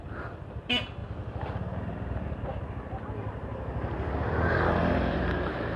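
Motorcycle engine running at low speed while riding, growing louder from about three and a half seconds in as it speeds up. A brief sharp sound about half a second in.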